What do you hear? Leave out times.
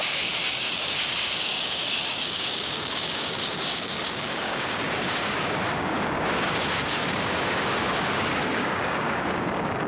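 Loud wind buffeting the microphone of a camera on a moving electric dirt bike: a steady rush with a low rumble and no motor whine showing through.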